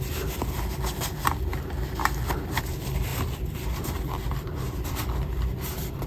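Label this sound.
paper towel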